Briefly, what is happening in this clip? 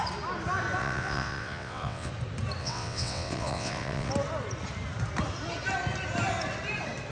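Indoor basketball game on a hardwood court: a ball bouncing, many short high sneaker squeaks, and players and onlookers calling out indistinctly, all echoing in a large gym hall.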